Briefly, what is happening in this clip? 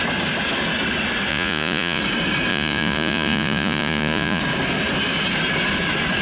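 Freight train rolling past: a steady rumble of wagon wheels on the rails with a high ringing note held over it.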